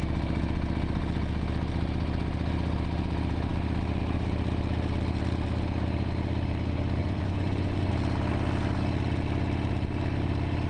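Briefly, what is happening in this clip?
V-twin cruiser motorcycle engine running steadily at road speed, heard from on the bike, with wind rush over it.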